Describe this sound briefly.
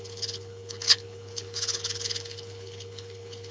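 Scattered light clicks and knocks as small jig parts are handled and fitted: steel bolts with plastic rollers pushed through slotted MDF arms and set down on a wooden tabletop.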